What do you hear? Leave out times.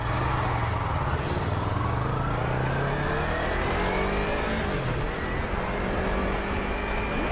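Yamaha sport bike engine pulling away from a stop.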